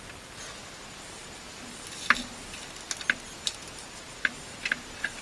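Scattered sharp clicks and light knocks, about eight in irregular spacing, the loudest a little over two seconds in, over a faint steady background: footsteps on rocky ground and dead branches and a long wooden plank being carried.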